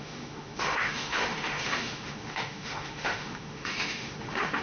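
A sheet of A4 paper rustling as it is picked up and handled, in a dense run of short rustles for about a second, then a few scattered ones.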